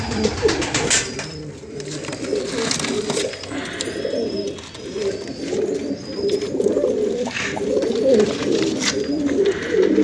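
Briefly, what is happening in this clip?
Bajera pigeons cooing without a break, low overlapping coos rising and falling, with a few brief rustles or knocks now and then.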